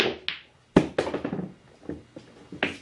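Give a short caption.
Sharp knocks and taps of hard objects striking.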